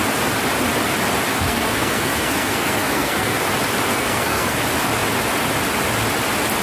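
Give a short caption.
Heavy rain falling in a steady downpour, an even unbroken rush of water.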